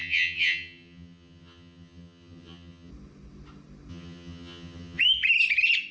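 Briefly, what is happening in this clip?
Orange-headed thrush singing.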